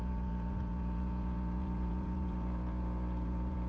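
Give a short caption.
Dolce Gusto Genio capsule coffee machine's pump running with a steady hum while it brews, pushing hot water through the capsule into the mug.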